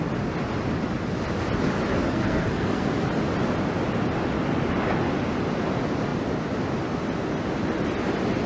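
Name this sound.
ocean waves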